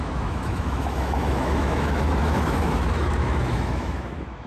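Road traffic at a busy roundabout: a vehicle's engine and tyre noise swelling as it passes close, loudest about two seconds in, then fading away.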